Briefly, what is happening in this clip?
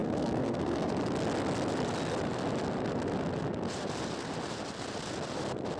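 Wind rushing over the microphone of a motorcycle travelling at speed, with the bike's running and tyre noise underneath.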